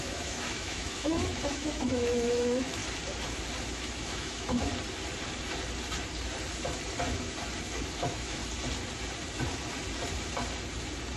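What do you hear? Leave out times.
Scrambled eggs sizzling steadily in a nonstick frying pan, with irregular clicks and scrapes of a spatula stirring and turning them.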